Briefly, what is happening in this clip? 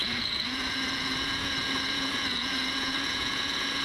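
Electric RC car's motor and gear drive whining at a steady pitch while it drives.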